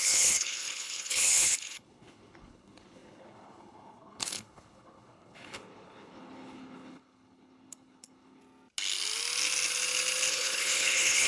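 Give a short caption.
Electric angle grinder cutting and grinding steel rebar, its motor note dipping and recovering as the disc bites.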